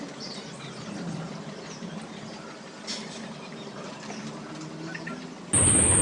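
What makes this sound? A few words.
bird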